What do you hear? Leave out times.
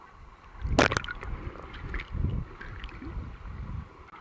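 Water churned by a swimmer's strokes and kicks, heard muffled through an underwater camera.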